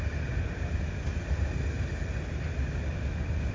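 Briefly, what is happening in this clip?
Steady low outdoor rumble with a faint, steady high-pitched whine over it.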